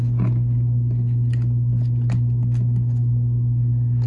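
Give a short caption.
Baseball cards being handled and set down on a tabletop, giving a few light clicks and taps over a steady low hum.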